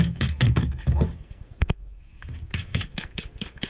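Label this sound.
fork whisking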